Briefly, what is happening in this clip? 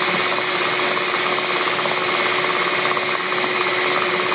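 Mondial Prática 400 W stand mixer running at a steady speed, its twin beaters whisking donut batter as flour is worked in: an even motor hum with one constant whine.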